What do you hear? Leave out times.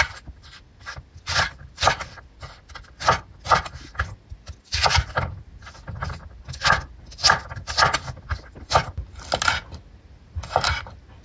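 Kitchen knife cutting food on a wooden cutting board.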